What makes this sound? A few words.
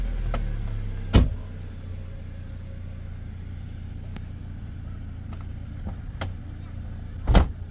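car engine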